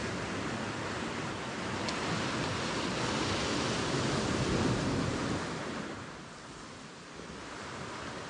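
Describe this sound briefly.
Sea waves and wind on the microphone.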